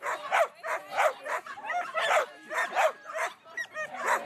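Dog barking loudly and repeatedly, about two barks a second, with a brief lull about three and a half seconds in.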